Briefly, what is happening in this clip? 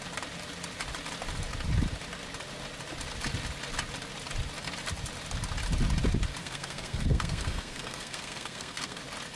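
Heavy rain shower falling on roof tiles: a steady hiss with many small drop ticks.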